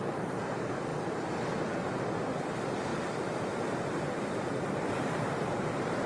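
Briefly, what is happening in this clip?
Ocean surf.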